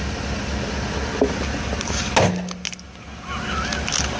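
Disposable cup crushed under a slowly rolling car tyre: a small click, then about a second later a loud sharp crack as the cup gives way, with a few fainter crackles after. The car's engine hums low and steady underneath.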